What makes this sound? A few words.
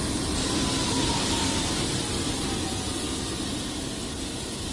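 machinery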